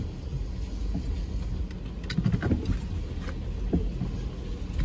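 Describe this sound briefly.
Low rumble of a Subaru Forester creeping forward at low speed, heard from inside the cabin, with a few short knocks along the way.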